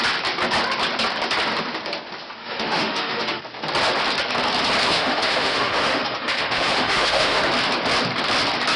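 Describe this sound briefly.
A heap of empty plastic drink bottles crackling and crunching without pause as two dogs wrestle and scramble on top of it.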